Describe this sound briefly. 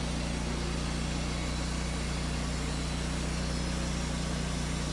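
Wood-Mizer LT40 Hydraulic Wide portable sawmill's engine running at a steady speed, an even low drone that does not change.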